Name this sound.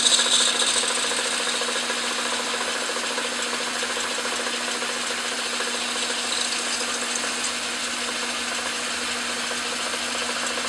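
metal lathe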